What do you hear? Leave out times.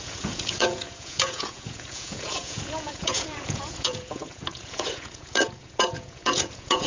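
Metal ladle scraping and clanking against a large aluminium wok as chunks of duck are stirred, with a faint sizzle from the saucy stir-fry. The clanks come irregularly, about a dozen of them, some ringing briefly.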